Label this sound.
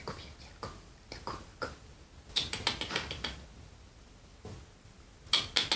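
scratching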